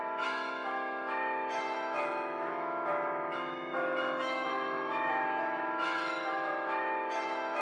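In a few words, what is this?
church bell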